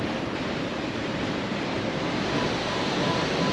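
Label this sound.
wind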